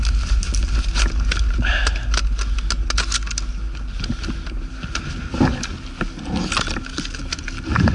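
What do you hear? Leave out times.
Irregular crunching and crackling clicks, the sound of a person moving on foot through dry undergrowth close to a body-worn microphone.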